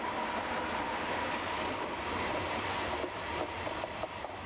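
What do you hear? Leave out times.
Electric train passing close by on the line, wheels clattering and rumbling steadily.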